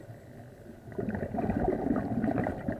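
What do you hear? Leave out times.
Scuba divers breathing through their regulators underwater.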